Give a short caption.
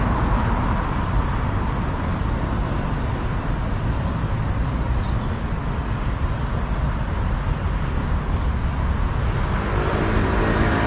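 Steady city road traffic: cars running past on the street.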